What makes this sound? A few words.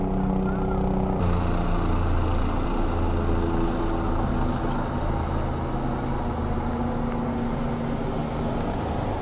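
helicopter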